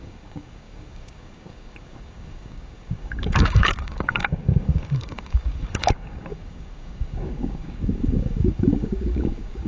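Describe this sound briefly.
Underwater water noise: uneven low rumbling and gurgling from movement through the water, with scattered sharp clicks and knocks.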